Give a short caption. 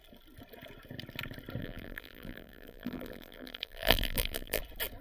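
Muffled underwater sound picked up through an action camera's waterproof housing.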